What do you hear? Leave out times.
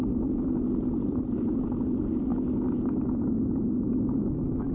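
Steady rumble of wind and road noise picked up by a bicycle-mounted camera while riding.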